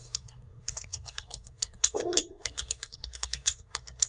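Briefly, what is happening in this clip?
Typing on a computer keyboard.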